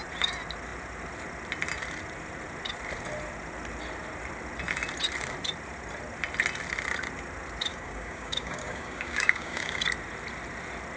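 Small cage birds making scattered short chirps and clicky rustling sounds, a few every second or two.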